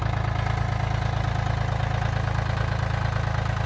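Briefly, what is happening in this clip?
Yanmar F195 compact tractor's diesel engine idling steadily.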